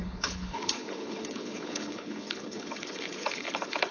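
Quarter-inch-drive ratchet on a long extension and 13 mm socket undoing a tensioner bolt, clicking rapidly in the second half. A low hum cuts off under a second in.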